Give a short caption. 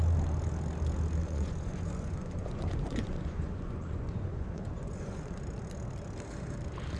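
Wind rushing over a GoPro's microphone during a bicycle ride along a road.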